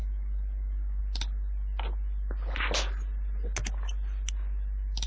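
Computer mouse clicking, a handful of short, irregular clicks as edges are selected, over a steady low electrical hum.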